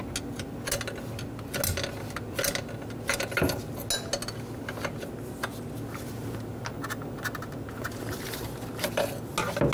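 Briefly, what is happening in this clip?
Hand tools clinking on metal: a wrench and a flat-blade screwdriver knocking against the fan clutch nuts and pulley as the nuts are broken free, in irregular sharp taps and clicks, some ringing briefly.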